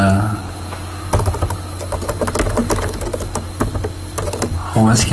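Computer keyboard typing: a run of irregular key clicks from about a second in until shortly before the end, as a command is typed into a terminal.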